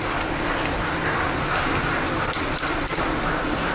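A few light metallic clinks of wrist bangles, in a cluster about two to three seconds in and once more near the end, as hands roll a filled rice-dough ball between the palms.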